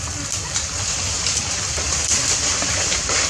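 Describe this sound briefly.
Small splashes and drip-like ticks as young macaques wade and step through shallow, duckweed-covered water. The ticks are scattered.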